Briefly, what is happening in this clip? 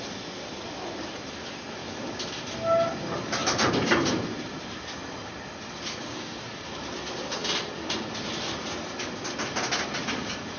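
A long train of MRA side-tipping ballast wagons rolling past.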